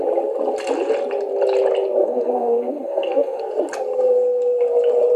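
Underwater water sounds with bubbling and dripping clicks over several held low tones that slowly shift and glide downward, played back through a speaker with a thin, narrow sound.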